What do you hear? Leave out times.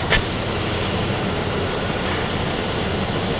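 Soo Line 2719's steam hissing, first as a steady hiss.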